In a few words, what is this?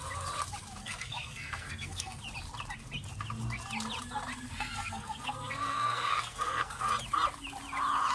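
chicken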